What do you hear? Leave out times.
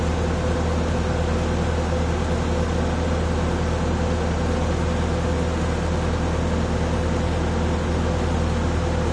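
Bobcat A300 skid-steer loader's diesel engine running steadily, powering a hydraulic auger drive that screws a steel screw pile into the ground. A constant, even drone with no change in pitch.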